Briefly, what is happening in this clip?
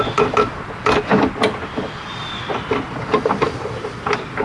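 Irregular light clicks and taps of a screw and screwdriver against an engine cover as the cover is fastened back on by hand.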